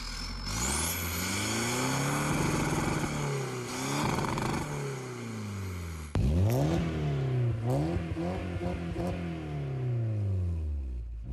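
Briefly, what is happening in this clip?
Car engines revved again and again, heard close to the exhaust tailpipe across several short clips: each rev climbs in pitch and falls back.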